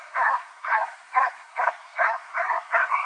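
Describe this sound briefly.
Several hare hounds giving tongue in rapid, overlapping yelps without a break: the pack in full cry on a hare's trail.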